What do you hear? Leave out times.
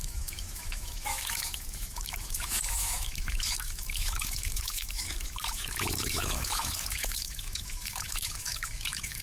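Water sloshing and splashing in a steel basin as hands rub and swirl raw chicken pieces to rinse them, with drips and trickles.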